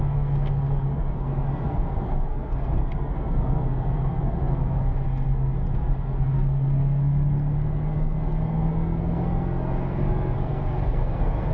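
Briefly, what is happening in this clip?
Chevrolet Corvette C5 Z06's LS6 V8 heard from inside the cabin on track, pulling steadily under throttle with its note slowly rising.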